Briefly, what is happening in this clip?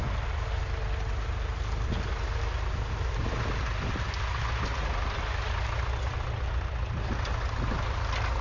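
Massey Ferguson 35 tractor's three-cylinder diesel engine running steadily with a low rumble.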